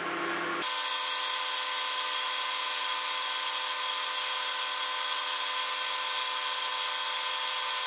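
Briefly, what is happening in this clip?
Microwave oven running, a steady hum made of several held tones.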